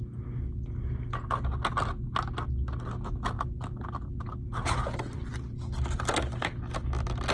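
Plastic bait packaging crinkling and clicking as a soft plastic swimbait is worked back into it by hand: irregular rustles and small clicks, busier in the second half, with one sharper click near the end.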